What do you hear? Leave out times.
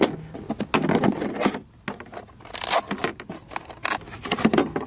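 Plastic clicks and knocks with metal clatter: a Ford Transit's plastic storage compartment being opened and its lug wrench bar handled and pulled out, in a string of sharp separate impacts.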